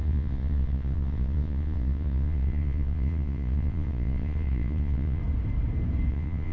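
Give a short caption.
Shinkansen bullet train running at speed: a steady, loud low rumble.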